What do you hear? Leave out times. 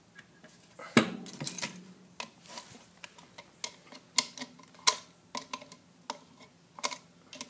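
An open-end wrench clicking and clinking against the bolt of an ECM blower motor's steel belly-band strap as it is turned, in a string of irregular sharp clicks. A few heavier knocks come in.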